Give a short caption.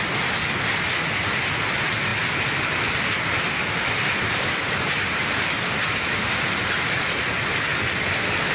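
Textile mill machinery running: a loud, steady, dense mechanical clatter that starts abruptly and does not let up.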